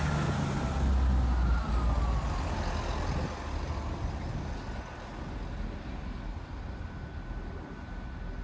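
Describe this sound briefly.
Diesel passenger train running past the platform.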